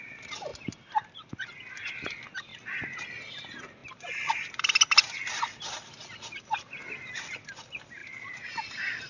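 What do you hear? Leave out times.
Mixed flock of budgerigars and francolins (teetar) feeding on the ground, making a continual stream of short chirps and soft clucking calls.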